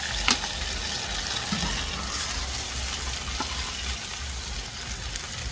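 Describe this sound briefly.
Chips deep-frying in a pan of hot oil.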